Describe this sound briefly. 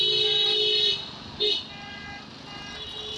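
Busy street traffic.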